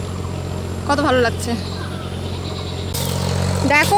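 A steady low mechanical hum, like an engine running. A steady hiss joins it about three seconds in.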